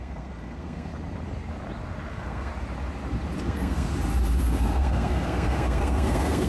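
Freight train led by BNSF GE C44-9W and ES44C4 diesel locomotives approaching and passing close by. The low diesel engine sound grows steadily louder, at its loudest over the last few seconds as the locomotives go by.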